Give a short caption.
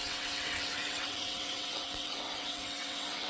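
Kärcher K5 electric pressure washer running: a steady motor-and-pump hum with a few held tones under the loud hiss of the water jet spraying a plastic garden seat.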